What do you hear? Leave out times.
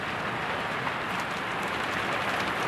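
Thunderstorm rain pattering steadily, with many sharp ticks of single drops striking.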